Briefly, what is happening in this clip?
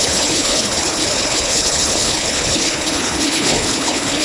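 Vacuum cleaner running steadily while its floor nozzle is pushed over a concrete floor, sucking up dust and grit: a loud, even rush of air over a steady hum.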